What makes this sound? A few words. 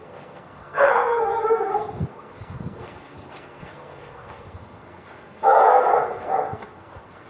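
animal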